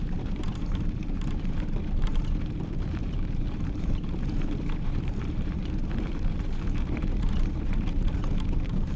neoscenes: cycling around the munitions bunkers
UT, USA, 16 April 2010